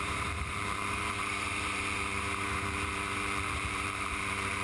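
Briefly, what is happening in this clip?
Dominator gyroplane's engine and pusher propeller running steadily at an even pitch in flight, heard from a camera mounted on the aircraft.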